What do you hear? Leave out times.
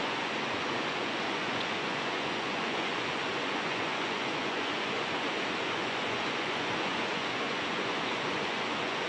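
A fast-flowing river rushing steadily over shallow rapids.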